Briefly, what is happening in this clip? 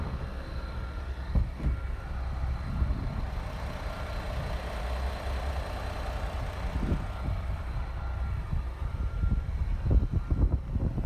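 Diesel engine of a 2014 International TranStar 8600 truck idling steadily, a continuous low hum that grows fuller in the mid-range in the later part as the open engine bay comes close.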